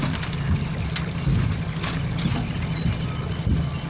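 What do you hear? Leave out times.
Footsteps and gear knocking on the hull of an aluminium runabout as a man steps aboard: about eight irregular thumps and knocks over a steady low hum.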